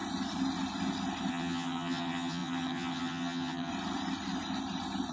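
Paddlewheel aerator running in a fish pond: a steady motor hum under the continuous churning splash of the paddle wheels beating the water.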